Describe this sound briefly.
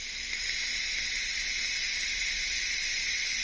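A long draw on an eLeaf Melo tank on an iStick 30W: a steady airy hiss of air pulled through the tank's airflow and past the firing 0.5-ohm coil.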